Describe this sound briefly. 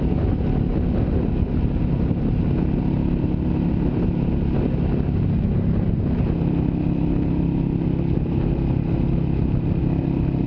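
Yamaha V Star 650 Custom's V-twin engine running steadily at highway cruising speed, heard from the handlebars with wind and road noise.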